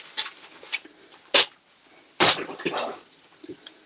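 Pages of a thick, painted mixed-media art journal being leafed through by hand: two sharp paper flaps about a second apart, the second followed by a brief rustle of paper.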